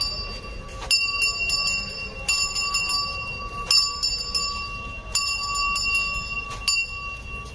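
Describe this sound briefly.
A bell hanging on a walking elephant, ringing with its stride.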